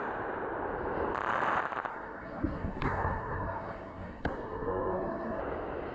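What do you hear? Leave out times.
Consumer aerial fireworks bursting overhead.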